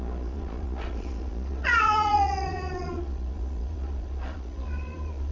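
A house cat meows: one long meow falling in pitch about two seconds in, then a short, fainter meow about five seconds in.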